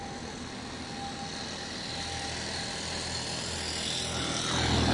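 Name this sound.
airplane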